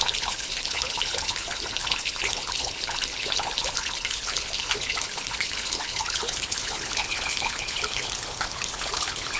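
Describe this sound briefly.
Water trickling and splashing from a stone garden fountain, spilling over the rim of its basin into the pool below in a steady patter.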